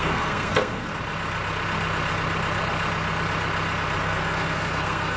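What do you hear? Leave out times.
Case skip loader's diesel engine running steadily while the front loader bucket is worked.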